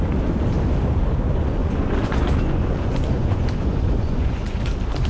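Heavy wind buffeting on the microphone of a camera riding along a muddy woodland track, a dense low rumble with no engine note in it. Sharp clicks and rattles come now and then over the second half, and the rumble eases right at the end.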